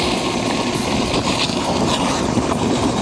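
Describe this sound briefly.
Wet/dry shop vac sucking muddy water out of a hole through its hose: a rushing, slurping sound of water and air over the motor's steady whine.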